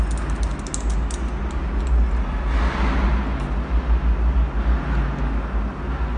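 Light clicks and rubbing of a small chrome three-way angle valve and its fittings being turned and handled, with plastic tubing rustling briefly midway, over a steady low rumble.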